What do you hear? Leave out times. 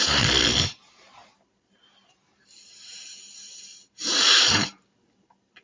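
A man forcing out harsh blasts of air from his throat.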